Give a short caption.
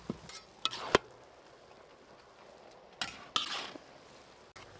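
Metal spatula and ladle clanking and scraping against a large steel wok as noodles and vegetables are tossed in a stir-fry.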